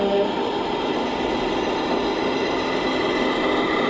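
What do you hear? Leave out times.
Radio-controlled scale model army ambulance truck driving slowly on a dirt track, giving off a steady engine-like running sound.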